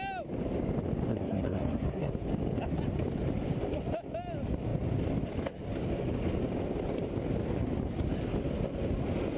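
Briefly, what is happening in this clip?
Thunderhawk wooden roller coaster train running fast along its wooden track, a loud continuous rumble and rattle heard from the front seat with heavy wind rush on the microphone.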